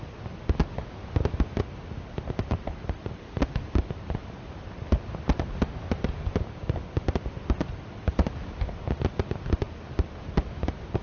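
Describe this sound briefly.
Fireworks going off.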